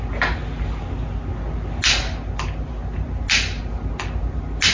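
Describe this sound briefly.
A lighter being clicked several times to light a candle: a series of sharp, separate clicks.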